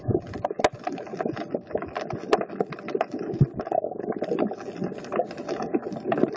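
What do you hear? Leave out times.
Underwater sound over a coral reef picked up by a phone's microphone: a constant dense crackle of sharp clicks over a muffled low rumble.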